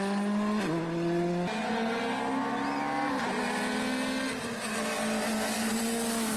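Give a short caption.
Rally cars driven flat out on a stage, one after another: engines revving hard and climbing through the gears, the pitch dropping at each shift and when the driver lifts for a corner.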